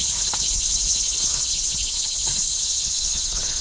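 Steady high-pitched buzzing of insects, a summer insect chorus with a fine, fast pulsing texture.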